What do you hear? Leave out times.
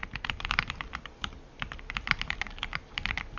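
Typing on a walnut-cased Tofu60 mechanical keyboard with factory-lubed Gateron Oil King linear switches, a steady run of fast keystrokes.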